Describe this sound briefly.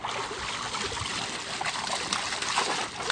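Pool water splashing as a swimmer dives under.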